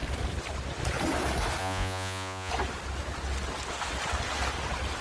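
Wind rumbling on the microphone over sea water washing against the hull of an anchored wooden longtail boat.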